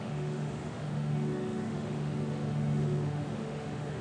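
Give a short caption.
An engine running steadily, heard as a low hum that swells and eases slightly in level.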